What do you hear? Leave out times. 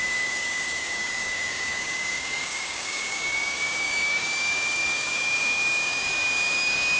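JetJoe 1400 model jet turbine engine running at around 148,000 rpm: a loud, steady high whine over a strong rushing hiss. The pitch dips a little early on, climbs back.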